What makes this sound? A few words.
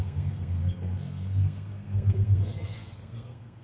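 bird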